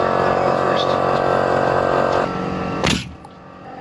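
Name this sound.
nail gun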